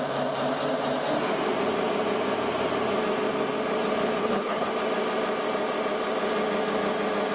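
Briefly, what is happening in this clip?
Steady engine sound from a radio-controlled scale Komatsu wheel loader as it raises a heavy stone block in its bucket.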